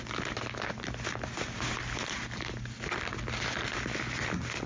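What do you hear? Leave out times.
Clear plastic packaging bag crinkling and rustling as hands handle it and slide a pack of boxer briefs out.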